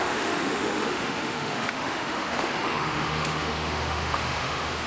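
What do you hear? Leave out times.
Running footsteps crunching on a dry leaf- and stone-covered forest path, as scattered sharp ticks over a steady rushing noise.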